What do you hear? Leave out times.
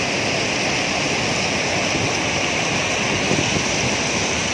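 Stream water rushing and splashing through narrow rock channels and over small cascades on flat stone ledges, a steady noise without pause.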